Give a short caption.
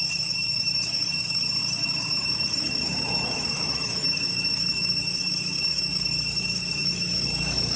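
Steady, unbroken high-pitched drone of insects, cicadas or crickets, in the forest, with an occasional faint click.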